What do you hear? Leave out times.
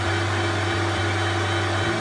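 Metal lathe running steadily, its chuck spinning while the tool turns an aluminum workpiece down to diameter.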